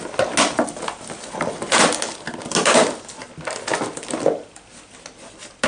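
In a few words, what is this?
gift bag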